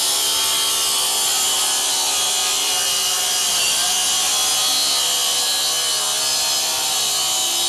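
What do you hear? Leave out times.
Bosch GKS18V-25GCN 18V brushless circular saw cutting along a guide track through a wood panel. There are two cuts.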